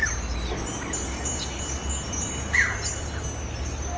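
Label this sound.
ambience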